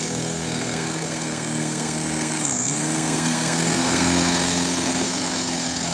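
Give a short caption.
Electric propeller sled's motor and propeller whirring steadily, its pitch climbing and sinking several times as the sled speeds up and slows down.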